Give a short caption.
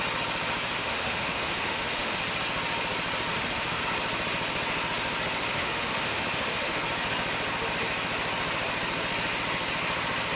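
Sawmill band saw idling: a constant, loud machine hum with steady tones, running free before any cut begins.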